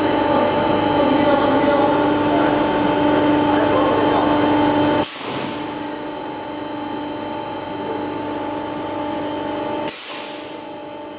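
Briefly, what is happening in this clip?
Laminating line machinery running, a steady motor hum and whine with several constant tones.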